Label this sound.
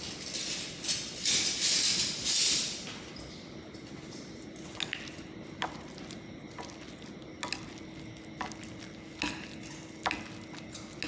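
food packet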